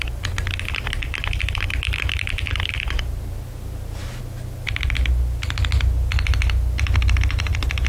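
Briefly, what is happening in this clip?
Typing on a Bakeneko60 60% keyboard built with lubed and filmed Gateron Yellow linear switches, an FR4 plate, a gummy O-ring mount, polyfill in the case and double-shot PBT OEM-profile keycaps: a steady run of clean, crisp keystrokes.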